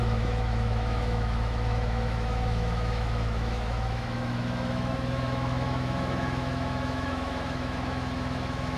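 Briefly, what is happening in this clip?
Honda BF25 four-stroke outboard motor running under way at gentle throttle while still in its break-in period.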